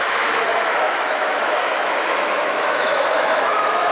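Basketball game noise in a gym: spectators' chatter and shouts echoing in a large hall, with a basketball bouncing on the court.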